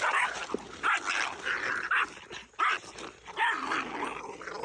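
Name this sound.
puppy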